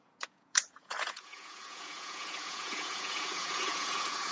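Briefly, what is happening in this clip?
Kitchen preparation sounds while baking: scattered clicks and scrapes of utensils and containers.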